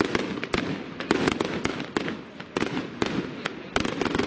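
Aerial firework shells bursting overhead: a rapid, irregular string of sharp cracks and bangs, several a second.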